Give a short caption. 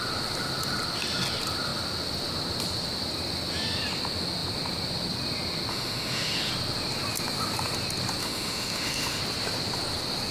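Steady high-pitched insect chorus, with scattered sharp snaps and rustles throughout.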